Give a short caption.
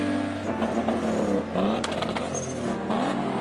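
BMW E30 engine revving hard during a burnout.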